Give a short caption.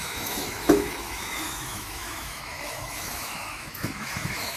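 1:10-scale electric RC rally cars driving: a steady hissing whine of small electric motors and tyres on the court surface.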